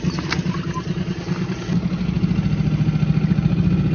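Boat motor idling steadily, a low, even engine note that picks up slightly about two seconds in.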